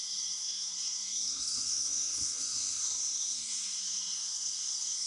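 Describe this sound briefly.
Handheld rotary tool spinning up and running with a high whine, a polishing wheel buffing a watch case. Its pitch dips and rises again several times as the wheel is pressed against the metal, with a light rubbing rasp.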